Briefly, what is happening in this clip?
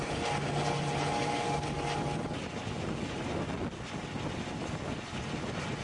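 Aircraft turbine engines and rotor running on a carrier flight deck: a loud, steady rush of engine noise with a droning hum.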